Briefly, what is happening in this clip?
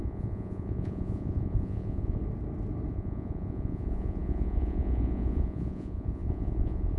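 Car driving along a road, heard from inside the cabin.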